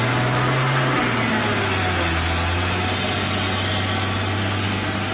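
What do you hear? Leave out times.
Diesel engine of a loaded Mitsubishi Fuso truck running hard on a muddy dirt road.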